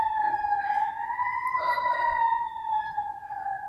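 Emergency-vehicle siren wailing: one long, slow tone that sinks gradually in pitch.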